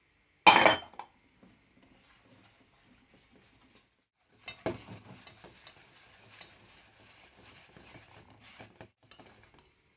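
A single loud knock about half a second in. Then, from about four and a half seconds in, a wire whisk stirring and scraping around a stainless steel bowl with rapid clicks of the wires on the metal, working cocoa powder, flour and melted butter into a crumbly mix.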